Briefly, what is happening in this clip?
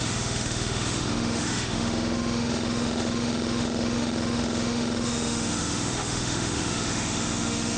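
Engine-driven homemade circular sawmill ripping a board of waru wood.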